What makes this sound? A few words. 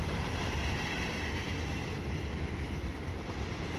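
freight train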